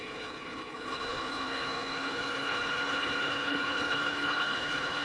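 Honda VFR400 NC30's 400 cc V4 engine under way: the note eases off briefly, then climbs slowly and steadily in pitch and loudness as the bike accelerates.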